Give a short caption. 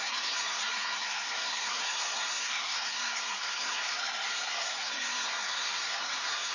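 Cordless power tool spinning a wire brush wheel against a rusty cast-iron brake caliper carrier, scouring off rust and scale where the brake pads sit.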